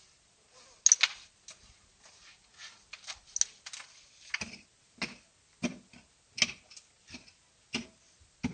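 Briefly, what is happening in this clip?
Footsteps on loose gravel and stones.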